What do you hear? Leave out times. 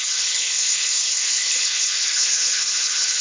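Electric angle grinder with a flap disc grinding the steel blade of a butcher knife.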